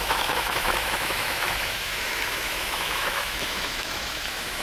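Diced chicken and onion sizzling in oil in a hot stir-fry pan, a steady fine crackle, as shredded stir-fry vegetables are tipped in.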